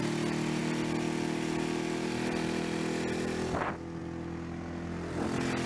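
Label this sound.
outboard motor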